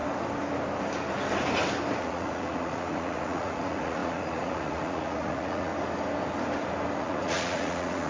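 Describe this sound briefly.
Inside a city bus cruising at highway speed: steady engine and road noise with a constant low drone, broken by a few short clicks from the cabin.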